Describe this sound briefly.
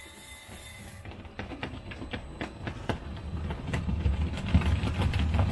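Radio-controlled scale Cat D6T bulldozer crawling over sand, its tracks clattering in rapid clicks over a low rumble from its drive, growing louder as it comes close.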